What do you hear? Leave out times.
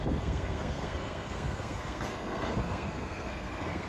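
New York City subway train running through the station.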